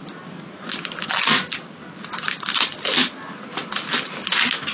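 Clear scotch tape being pulled off the roll and torn: several short crinkling rips, the last few bunched together near the end.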